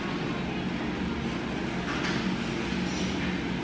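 Steady low hum with an even rushing noise underneath, the constant background drone of a tiled restroom.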